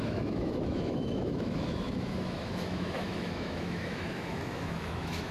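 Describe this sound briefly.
City street traffic: vehicle engines running.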